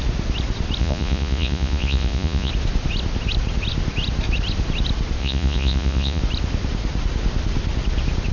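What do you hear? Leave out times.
Ducklings peeping.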